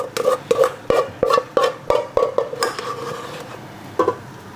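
Utensil scraping and knocking against the inside of a cooking pot while rice is stirred and scooped, about three sharp strokes a second, thinning out after about three seconds, with one last knock near the end.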